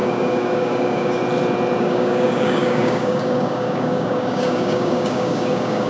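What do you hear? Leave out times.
Branson ultrasonic cleaning line running automatically while its TDR 15 gantry robot carries a wire basket along the tanks: a steady machine hum holding a few constant tones.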